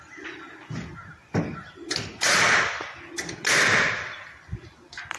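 Building-site work noise: a few dull thumps, then two loud crashes about a second and a half apart midway through, each dying away over most of a second.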